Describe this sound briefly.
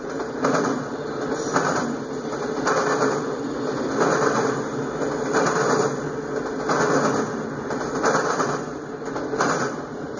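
Double-stack intermodal freight train rolling past, its steel wheels clacking over the rail in a steady, repeating rhythm as the loaded well cars go by.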